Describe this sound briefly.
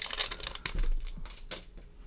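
Foil trading-card pack wrapper crinkling as it is handled and the cards are pulled out.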